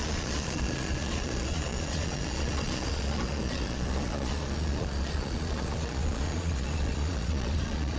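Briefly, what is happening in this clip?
Union Pacific Big Boy No. 4014 steam train rolling across a wooden trestle overhead: a steady, loud, low rumble of wheels on the bridge.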